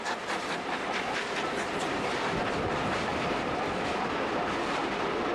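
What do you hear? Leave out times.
Steam locomotive working under steam as it hauls a train of coaches past.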